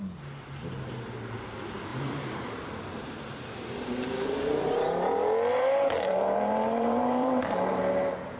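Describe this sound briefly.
ABT-tuned Audi RS3 sedan's turbocharged five-cylinder engine revving and accelerating hard in several runs.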